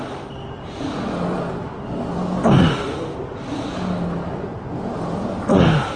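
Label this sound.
breathing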